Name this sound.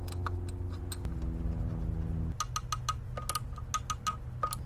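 ratchet wrench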